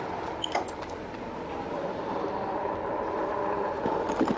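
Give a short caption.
Road traffic heard from a moving bike.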